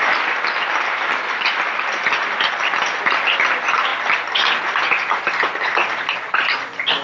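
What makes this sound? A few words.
audience applause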